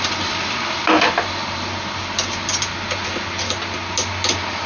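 Metal padlock being unlocked and taken off a circuit breaker lockout, with one loud clack about a second in, then a few light clicks of a screwdriver working at the breaker's lock-off device.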